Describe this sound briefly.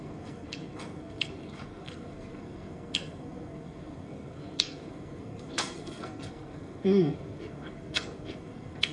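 Close-miked eating of pho rice noodles: wet mouth clicks and smacks scattered throughout.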